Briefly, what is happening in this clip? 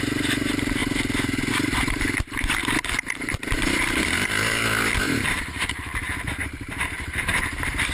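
ATV engine revving up and down as the quad is ridden over rough sand and dirt, with a quick blip of revs near the three-quarter mark. Knocks and rattles from the bumpy ground run through it.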